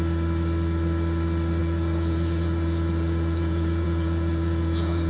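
Genesis Hovabator 1588 incubator's circulating-air fan motor running, a steady low hum with several fixed overtones.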